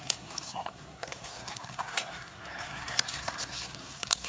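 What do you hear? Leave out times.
Scattered light clicks and taps from handling wristwatches and their packaging, over a steady low hum, with faint animal calls in the background.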